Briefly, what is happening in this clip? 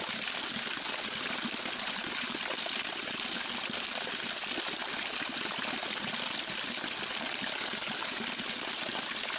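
Small waterfall pouring over a rock ledge: a steady, even rush of splashing water, bright and hissy, with no let-up.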